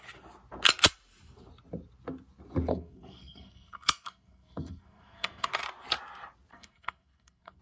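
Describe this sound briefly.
Sharp, irregular clicks and knocks of a Smith & Wesson SD40VE pistol being handled.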